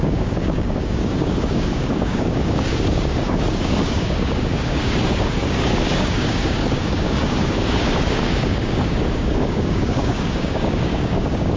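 Strong wind buffeting the microphone, with choppy waves splashing and washing against a concrete shoreline; the hiss of the water grows louder in the middle.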